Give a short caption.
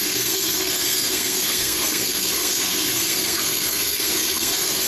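Bathroom sink tap running steadily, water pouring into the basin.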